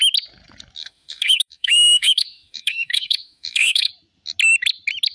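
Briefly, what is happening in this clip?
Ashy tailorbird (prenjak kepala merah) giving the male's agitated fighting call.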